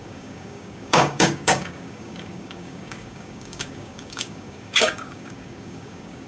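An egg being cracked by hand: three sharp taps of the shell against a hard edge in quick succession, a few faint ticks, then one more sharp crack as the shell breaks open over an egg separator.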